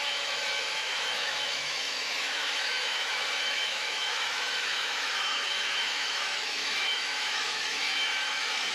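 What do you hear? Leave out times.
A small electric motor runs steadily with a whine.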